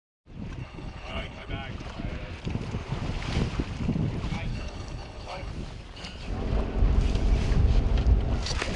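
Boat's outboard motor running under wind rumble on the microphone, with faint voices about a second in and two sharp knocks near the end.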